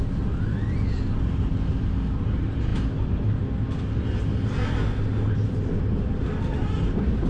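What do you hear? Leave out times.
Inside a Vityaz-M (71-931M) low-floor tram under way: a steady low rumble of the running gear with a constant hum, and a few brief rising and falling whines.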